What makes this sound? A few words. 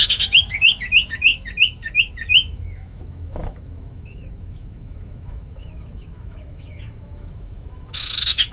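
iora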